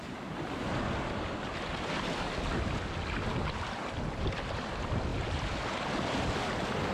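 Ocean surf washing onto the beach, with wind buffeting the microphone: a steady rushing noise with a low rumble.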